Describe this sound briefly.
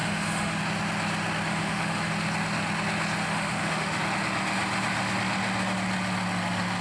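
Oliver 2255 tractor's Caterpillar V8 diesel idling.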